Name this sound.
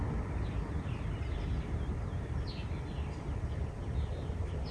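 bird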